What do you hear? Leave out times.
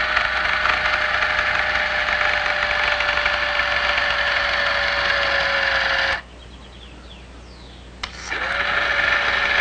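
Ducted fan of a home-built VTOL drone running steadily with a high whine and rushing air.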